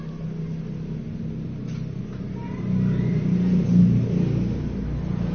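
A motor vehicle's engine running, heard as a steady low hum that swells louder about midway and then eases off.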